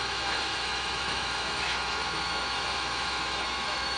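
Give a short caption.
US Army 2-8-0 steam locomotive No. 610 running as it rolls slowly by: a steady mechanical sound with several high whining tones.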